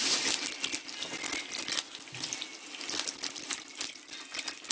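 Hot oil sizzling and crackling as a flour-coated chicken piece goes into the pan to deep-fry. It is loudest as the piece goes in, then settles into a steady sizzle with many small pops.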